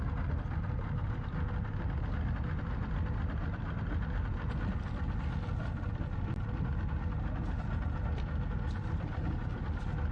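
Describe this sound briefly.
Outboard motor of a small fishing boat running steadily.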